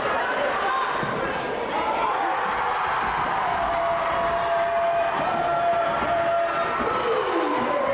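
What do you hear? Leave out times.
A basketball being dribbled on a gym floor amid crowd voices. Long held tones that slide in pitch run over it.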